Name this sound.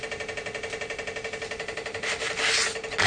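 hum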